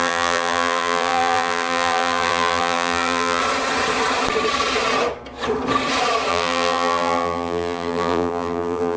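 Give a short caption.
Drill press motor running with a steady hum while a hole saw cuts through plywood, with a rasping cutting noise.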